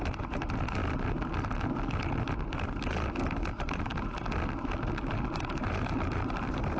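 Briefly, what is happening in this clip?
Mountain bike riding over a loose gravel track: steady crunch and rumble of the tyres on the stones, with the bike rattling in constant small clicks and wind buffeting the microphone.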